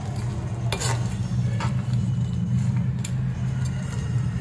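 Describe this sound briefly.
A black cooking utensil stirring shrimp in a simmering tomato-butter sauce in a pan, with about five sharp clicks of the utensil against the pan. A steady low hum runs underneath.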